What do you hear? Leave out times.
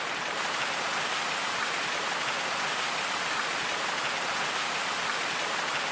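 Steady rush and splash of water from a rock waterfall pouring into a swimming pool.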